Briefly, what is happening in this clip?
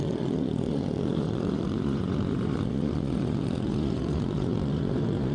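Honda motorcycle engine running steadily at cruising speed, with a low wind rumble over the microphone.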